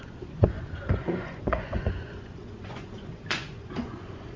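A handful of light, irregular knocks and clinks of ceramic Easter ornaments being set down on a wooden table, with a brief rustle about three seconds in.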